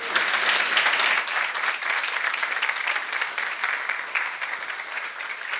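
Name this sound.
applause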